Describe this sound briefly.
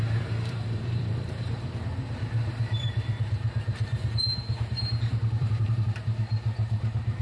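An engine running with a steady low hum.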